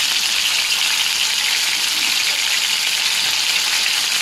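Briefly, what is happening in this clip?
Cubes of fresh pork sizzling steadily in hot oil in a frying pan, searing to a golden-brown crust.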